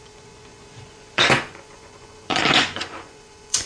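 A few short knocks and clatters as a pen and a coloured pencil are set down on a desk and handled: one about one and a half seconds in, a small cluster a second later, and a brief click near the end.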